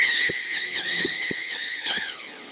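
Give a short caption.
Power tool cutting into a block of rosewood, its motor pitch rising and falling as it bogs under load and frees up again.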